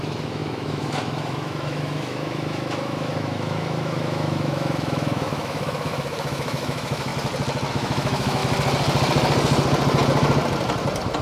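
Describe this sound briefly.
Small motorcycle with a sidecar running as it rides up, its engine growing louder as it comes close.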